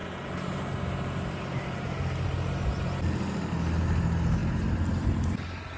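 A motor vehicle's engine running, a steady low drone that builds slightly and then drops away about five and a half seconds in.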